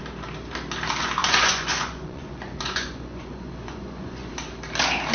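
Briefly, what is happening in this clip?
A spatula smoothing thick, setting soap batter in a parchment-lined glass baking dish: a few short bursts of scraping and paper crinkling.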